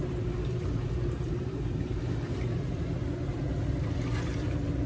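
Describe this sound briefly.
Jetted whirlpool bathtub's pump motor running with a steady hum, its jets churning and bubbling the water.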